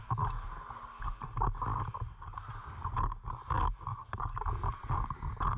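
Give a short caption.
Scuba diver's regulator breathing underwater, the exhaled bubbles gurgling and rumbling in irregular bursts.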